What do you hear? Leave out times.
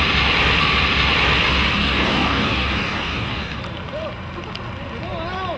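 Road traffic passing close by on a highway.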